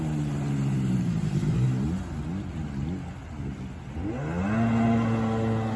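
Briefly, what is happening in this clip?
Sea-Doo HX personal watercraft's two-stroke engine revving up and down as it carves turns on the water.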